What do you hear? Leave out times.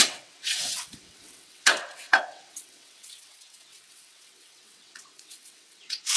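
Knife chopping the stalk ends off fresh ears of sweet corn on a wooden board.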